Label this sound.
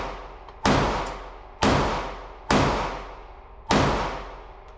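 pistol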